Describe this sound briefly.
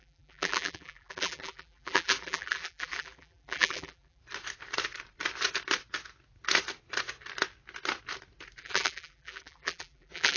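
LEGO-brick 3x3 puzzle cube being turned fast during a speedsolve: bursts of rapid plastic clicking and clacking as the layers turn, broken by short pauses.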